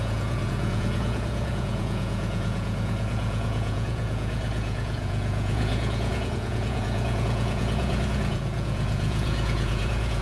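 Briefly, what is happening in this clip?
SAME Laser 110 tractor's diesel engine running steadily at low revs.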